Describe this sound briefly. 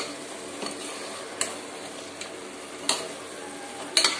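A metal spoon knocking and scraping against a metal cooking pot while chicken gravy is stirred.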